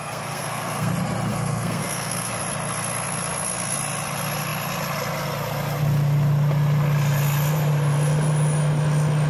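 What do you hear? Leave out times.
Engine of a Thai Seng Yont tracked rice combine harvester running as the machine travels across the field.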